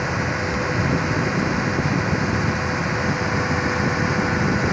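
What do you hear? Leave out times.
Hyundai 215 crawler excavator's diesel engine running steadily as the machine is driven off a lowbed trailer.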